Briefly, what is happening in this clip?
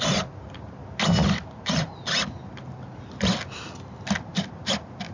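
Cordless DeWalt screw gun driving fasteners through a rubber pipe boot's flange into a standing-seam metal roof panel, in short runs with sharp clicks between, ending in a row of quick, evenly spaced bursts as a screw is seated.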